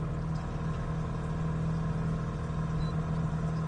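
Boat's outboard motor running steadily, a constant hum that holds the same pitch throughout.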